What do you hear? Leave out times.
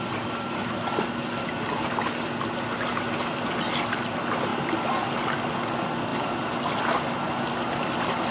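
Dogs wading and swimming in a swimming pool: water sloshing and trickling.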